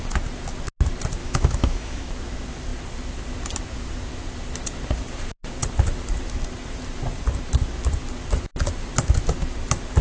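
Typing on a computer keyboard: bursts of quick keystrokes separated by short pauses, over a faint steady hum. The sound cuts out completely for an instant three times.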